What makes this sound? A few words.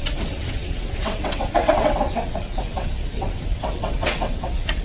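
chicken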